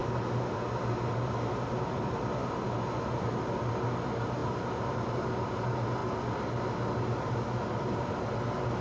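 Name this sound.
cut-off wheel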